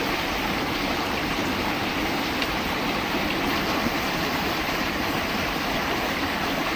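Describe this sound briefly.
Stream water running steadily.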